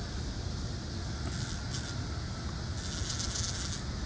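Fishing reel clicking in two short bursts of fast metallic ticking, as a hooked fish on a bent rod is reeled in. Under it runs a steady low rumble.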